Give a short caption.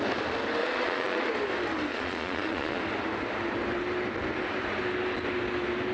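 Steady rush of road and wind noise from a moving vehicle.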